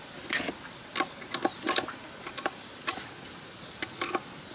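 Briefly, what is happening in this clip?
Irregular sharp metallic clicks and taps of hand tools and parts being handled on a small diesel engine's fittings and oil pipe, coming at uneven intervals.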